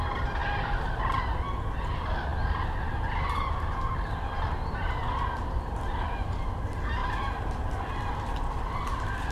GRUES CENDRÉES EN MIGRATION NOCTURNE SAINT PIERRE DU MONT - 63 Rue Jules Ferry, 40280 Saint-Pierre-du-Mont, France - GRUES CENDRÉES DANS LA BRUME
Extraordinaire théâtre des oreilles que ces Grues Cendrées en pleine migration qui passaient ce soir là par Saint Pierre du Mont à proximité de Mont de Marsan. Le brouillard est établie, comme une brume, et seuls leurs chants sont présent et même très présent! Spectacle sublime et incroyable dans un cadre urbain!
Nouvelle-Aquitaine, France métropolitaine, France